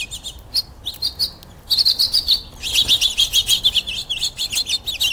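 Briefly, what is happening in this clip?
Sparrows and house finches chirping repeatedly.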